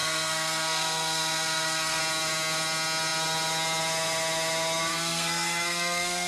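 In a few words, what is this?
two-stroke engine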